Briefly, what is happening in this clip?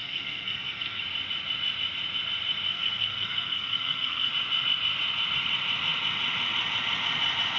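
OO gauge model diesel locomotive's motor and gears whining at a steady high pitch, with the wagons' wheels rolling on the rails. It grows louder as the train runs close by.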